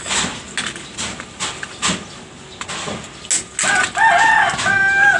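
A rooster crowing once, about three and a half seconds in, in two drawn-out pitched phrases. Just before it comes a single sharp knock, the loudest sound, with a few fainter knocks earlier.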